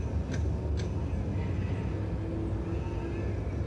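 Steady low background rumble, with a few faint clicks in the first second and a brief faint hum about three seconds in.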